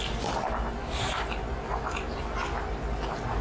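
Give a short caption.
Close-miked mukbang eating sounds: two people chewing and smacking their lips on mouthfuls of rice and lechon kawali (fried pork belly in coconut milk) eaten by hand, in irregular short clicks and smacks.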